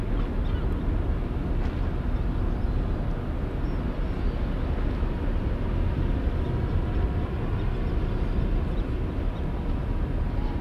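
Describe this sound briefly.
Steady low rumble of the ro-ro ferry Mega Express's engines and machinery, even throughout with no distinct knocks.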